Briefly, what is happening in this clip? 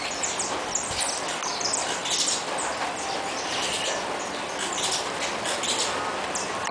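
A large flock of saffron finches chirping, many short high calls overlapping without a break.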